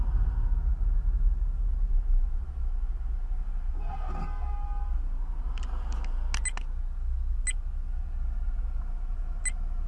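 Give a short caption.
Low rumble of a car's engine and road noise inside the cabin, picked up by a dashcam microphone.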